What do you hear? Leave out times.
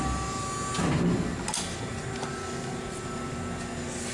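Hydraulic press brake under power, humming steadily, with scattered clunks and knocks.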